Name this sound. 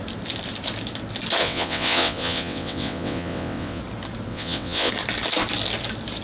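card pack wrapper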